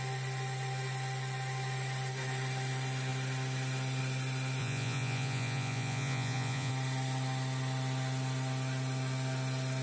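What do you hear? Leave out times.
CNC machine spindle cutting a clear sheet under water coolant.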